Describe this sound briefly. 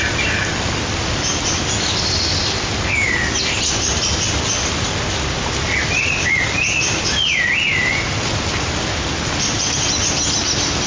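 Light rain in woodland: a steady hiss of drizzle with fine drops pattering on leaves and branches.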